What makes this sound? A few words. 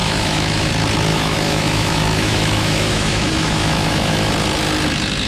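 impact wrench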